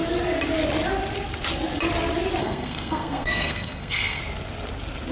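Wooden spatula stirring a thick eggplant and spice mixture in an aluminium pot as it sizzles, with small scraping knocks against the pot. One sharp knock about three seconds in is the loudest sound.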